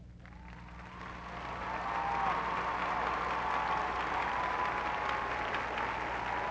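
Large indoor crowd applauding: the clapping starts about half a second in, swells over the next two seconds and then holds steady, with some held cheering on top.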